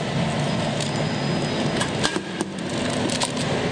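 Snack vending machine running with a steady low hum, with a few short clicks and knocks a couple of seconds in as it dispenses a snack.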